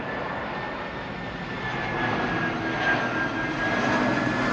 Lisbon, Portugal - Night of Blue Moon
Night of blue moon. Quiet night interrupted by the passing airplanes.
Zoom H6